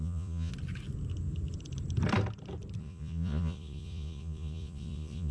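Handling noise on a small fishing boat as a hooked giant freshwater prawn is lifted aboard on a rod: a steady low rumble, a sharp knock about two seconds in, a softer one a second later, and a fast, fine ticking through the last few seconds.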